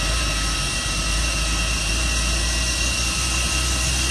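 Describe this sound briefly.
Robinson R44 Raven II helicopter running steadily on the ground, its six-cylinder Lycoming piston engine turning the two-blade main rotor, with a low hum and a few steady high tones.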